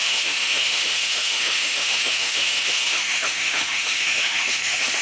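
Onion-tomato masala, with yogurt and sugar just stirred in, sizzling in a hot metal pan, with a spatula scraping and clicking against the pan as it is stirred. The sizzle eases a little about three seconds in.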